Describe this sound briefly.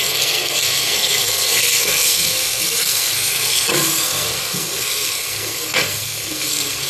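Chopped tomatoes going into hot oil with frying onions and masala in a stainless steel pot, setting off a steady sizzle while they are stirred in with a spoon. A few sharp knocks on the pot.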